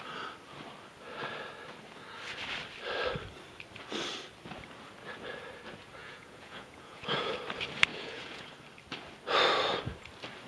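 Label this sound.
breathing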